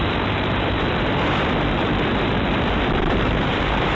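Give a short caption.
Loud, steady rushing noise with a low hum from the onboard audio of an FPV model airplane in flight: propeller, motor and wind noise carried over the analog video link.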